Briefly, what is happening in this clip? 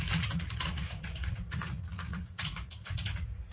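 Typing on a computer keyboard.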